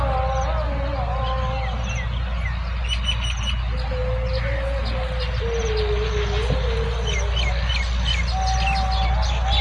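Small birds chirping in short scattered notes over a steady low hum, with a faint wavering drawn-out tone beneath them. The sound cuts out for a moment near the end.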